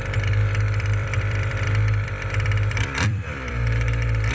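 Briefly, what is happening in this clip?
Two-stroke petrol engine of a 1/5-scale KM Baja RC buggy, heard from a camera mounted on the buggy.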